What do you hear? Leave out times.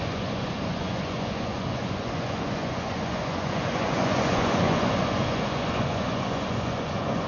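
Ocean surf.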